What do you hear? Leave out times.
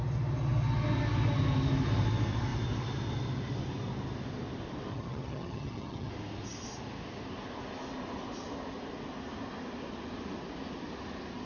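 A freight train of fuel tank wagons rolling past.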